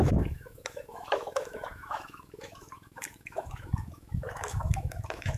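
Handling noise from a camera rubbing against clothing: scattered rustles, light clicks and a few low thumps.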